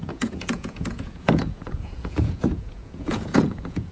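Kayak paddle shaft being snapped into and worked in a plastic paddle clip on a plastic kayak hull, making an irregular string of sharp clicks and knocks, several a second.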